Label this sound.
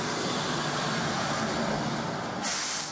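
truck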